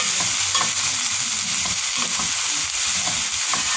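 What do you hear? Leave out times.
Sliced peppers, carrots and green beans sizzling in a hot pan while a wooden spatula stirs and scrapes through them in scattered small clicks.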